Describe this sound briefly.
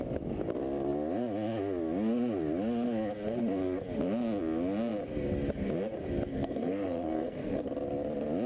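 1983 Honda CR480 two-stroke single-cylinder motocross engine revving hard under load, its pitch climbing and dropping again and again as the throttle opens and closes.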